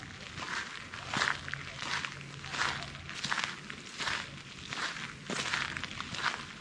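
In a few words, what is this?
footsteps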